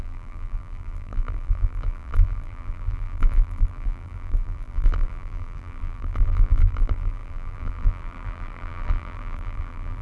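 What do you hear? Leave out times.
Hardtail mountain bike descending a rough gravel road, its tyres crunching and the frame rattling with frequent sharp knocks over loose rocks. Wind buffets the microphone with a constant low rumble.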